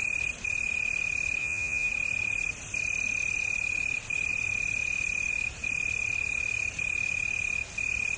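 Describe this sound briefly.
A cricket trilling at night.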